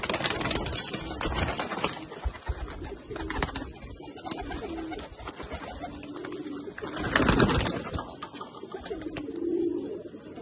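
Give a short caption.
Malwai pigeons cooing steadily in a loft, a low wavering murmur. Several short bursts of flapping and rustling break in.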